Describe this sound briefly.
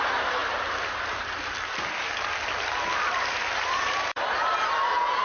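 Studio audience applauding, starting suddenly and continuing steadily.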